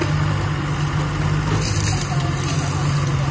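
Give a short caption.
Diesel engine of a JCB 3DX backhoe loader running hard at high revs while digging.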